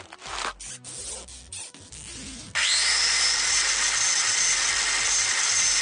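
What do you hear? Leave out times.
Plastic wrapping crackling and tearing in short bursts.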